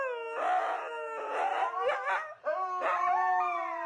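Two huskies howling together: long, overlapping howls that glide up and down in pitch, with a short break a little past halfway before they start again.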